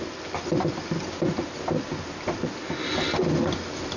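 A small screwdriver and screw clicking and scraping against the model truck's ladder-frame parts as the screw is worked in. There is a string of irregular light clicks, with a short scrape about three seconds in, while the screw won't catch in its hole.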